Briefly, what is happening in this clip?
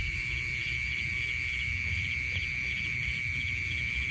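Chorus of night-calling insects.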